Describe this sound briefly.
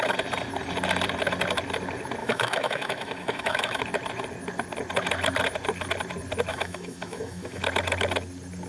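Small mechanical rattling and rapid, irregular clicking of a home-made cable-tram camera rig running along its line, with a couple of sharper knocks.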